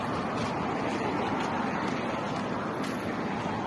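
Cars driving past on a busy city street, a steady traffic noise.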